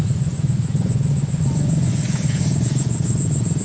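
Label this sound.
insects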